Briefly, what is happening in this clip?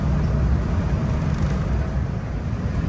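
Walt Disney World Mark VI monorail running, heard from inside the cabin.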